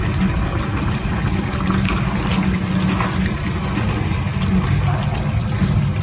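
Chicken afritada simmering in tomato sauce in a nonstick frying pan, bubbling steadily while it is stirred with a plastic spatula. One sharp knock about one and a half seconds in.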